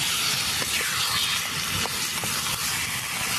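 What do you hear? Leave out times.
Chicken frying in a pan over an open wood fire: a steady sizzle and hiss with small crackles, slowly growing quieter.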